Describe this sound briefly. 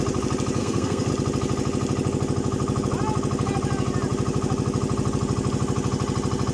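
Small boat's engine running steadily at cruising speed, with a fast, even beat.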